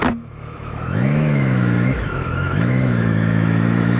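Motorcycle engine accelerating, its pitch rising, falling back at a gear change about two seconds in, then rising again. A sharp knock just at the start.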